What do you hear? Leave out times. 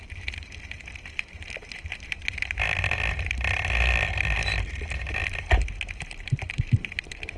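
Underwater ambience heard through a camera's waterproof housing: a dense crackle of fine clicks over a low rumble.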